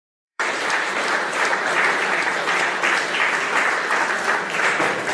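Audience applauding, many hands clapping in a dense steady patter; it cuts in suddenly about half a second in.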